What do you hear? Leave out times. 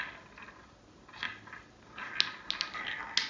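Wooden balls clattering and rolling in the tracks of a wooden three-tier tower cat toy as a kitten bats at them, in irregular bursts of rattling with sharp clicks and short quiet gaps between.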